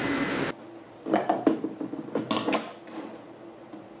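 Table saw running, cut off abruptly about half a second in; then a string of light knocks, clicks and creaks as a wooden block is handled and set down on the saw's metal table.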